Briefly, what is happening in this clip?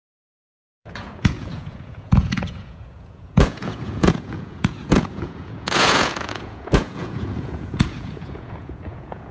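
Pyroland White Knight, a 10-shot 500 g consumer fireworks cake, firing: a string of sharp launch thumps and aerial breaks at irregular intervals, with a hissing spray after some bursts.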